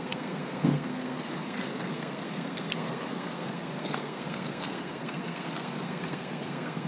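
Old engine oil trickling from under the motorcycle's loosened oil filter cover into a catch pan, a steady pouring sound with faint ticks and one low knock about half a second in.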